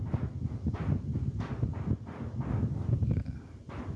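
Strong wind buffeting the microphone: loud, uneven low rumbling in gusts.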